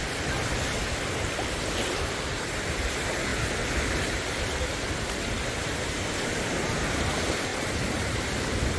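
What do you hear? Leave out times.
Small, gentle waves of the Gulf of Mexico washing up onto the sand.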